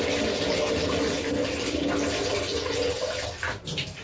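Dye water streaming and splashing back into a plastic bucket as a soaked silk dress is lifted out of the dye bath, the flow easing off toward the end, with a short sharp sound just before it ends.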